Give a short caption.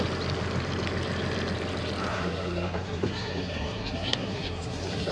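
Center-console boat's motor running at idle while cruising slowly through a no-wake channel: a steady low hum with water washing along the hull.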